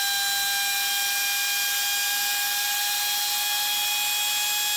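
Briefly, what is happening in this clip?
Duramax drop-in turbocharger spun on a VSR balancing rig.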